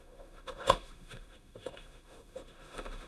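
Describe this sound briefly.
Cardboard blaster box of trading cards being opened and handled: rustling, scraping and tearing of cardboard with small clicks, and foil card packs crinkling as they are drawn out.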